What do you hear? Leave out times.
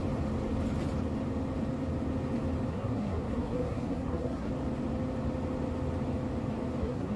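Scania OmniDekka double-decker bus engine running steadily at road speed, heard inside the upper deck, with its note drifting slowly lower.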